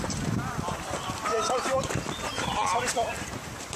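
Footballers' shouts and calls carrying across an open pitch during play, with a few sharp knocks in between.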